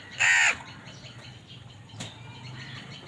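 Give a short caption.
House crows at a food bowl.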